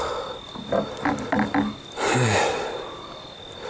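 A man sighing and breathing out heavily, with a few soft mouth clicks and then one long voiced sigh that falls in pitch about two seconds in: a sign of strain from the heat of a sweat lodge.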